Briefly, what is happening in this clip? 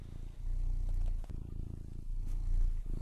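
Domestic cat purring close up.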